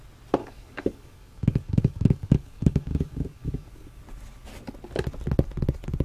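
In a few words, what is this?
plastic case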